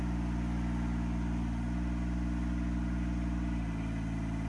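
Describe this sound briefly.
Engine of an Altec AT37 tracked spider lift running steadily while its hydraulic boom is worked.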